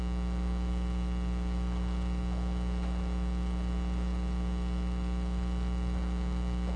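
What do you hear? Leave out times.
Steady electrical mains hum, a constant low hum that does not change.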